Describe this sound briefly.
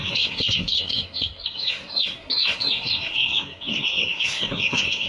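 A group of Aseel chicks peeping continuously in a dense chorus of rapid, high cheeps, with low thumps every so often.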